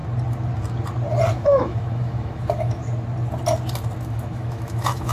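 Knife cutting through a crisp tava-baked pizza on a metal tray, giving a few faint clicks, over a steady low hum. A few brief falling calls sound faintly in the background.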